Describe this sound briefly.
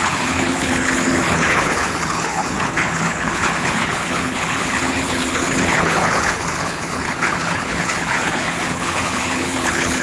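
A car engine running hard as the car circles the wooden wall of a well-of-death drum.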